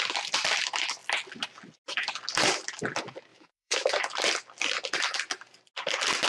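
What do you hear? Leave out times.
Clear plastic bag around a spool of TPU 3D printer filament crinkling and crackling as it is cut open with a razor blade and pulled apart, in about five bursts with short pauses between them.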